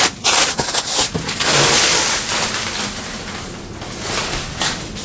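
Plastic stretch wrap being pulled and torn off a large cardboard box, crinkling and rustling, loudest in the first half and quieter after.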